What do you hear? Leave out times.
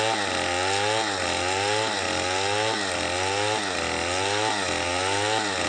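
Stihl chainsaw running at full throttle as it cuts through logs.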